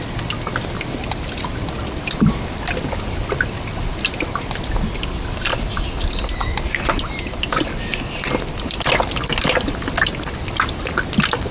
Šlavantai, Lithuania - Water under tree roots by the lakeside
Tiny waves crashing against tree roots on the shore of lake Šlavantas. Recorded with Olympus LS-10.
Lazdijų rajono savivaldybė, Alytaus apskritis, Lietuva